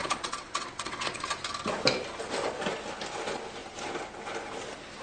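Lineman's pliers twisting two stripped 14-gauge neutral wires together: a quick run of small metallic clicks and scrapes that thins out after about two seconds, with one sharper click about two seconds in, then fainter scattered clicks.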